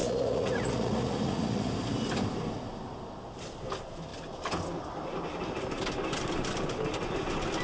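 Semi truck engine idling in a low, steady rumble heard inside the cab as the truck creeps to a stop in traffic, with a short hiss right at the start and a few faint clicks.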